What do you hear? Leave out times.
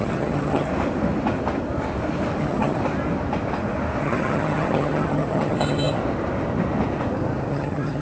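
Passenger coaches of a diesel-hauled train rolling past at close range: a steady rumble of wheels on rails.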